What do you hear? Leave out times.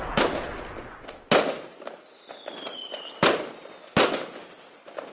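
Aerial fireworks going off.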